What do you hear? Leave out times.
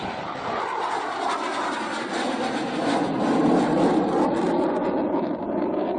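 Panavia Tornado's twin RB199 turbofan engines on a low approach with gear down.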